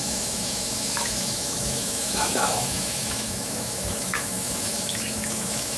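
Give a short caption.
A fizzing bath ball dissolving in a basin of water, a steady faint hiss. Now and then there are small splashes and drips as hands move in the water.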